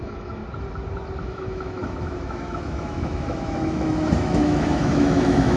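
A 115-series electric multiple-unit train arriving at a station. Its running noise grows steadily louder as it draws near, with a low hum that falls slightly in pitch as it slows.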